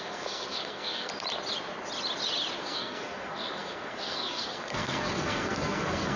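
Small birds chirping over and over in short high calls. About four and a half seconds in, this cuts to the steady low rumble of a car driving, heard from inside the cabin.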